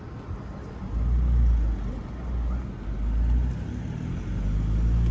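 Low rumble of road traffic, with a truck's engine close by, swelling about a second in and rising and falling in level.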